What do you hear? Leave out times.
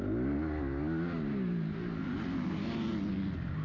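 Motocross bike engine heard close up from on board, its revs climbing and dropping over and over as the rider accelerates and backs off round the track.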